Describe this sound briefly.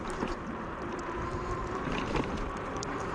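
Electric bike riding over a snow-covered street: steady tyre and wind noise with a steady hum under it, and a couple of small knocks.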